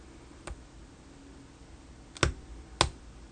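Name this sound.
lock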